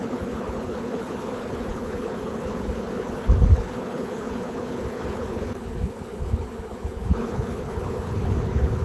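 Honeybees buzzing over an opened hive as frames are pulled, a steady hum throughout. A brief low thump comes about three and a half seconds in.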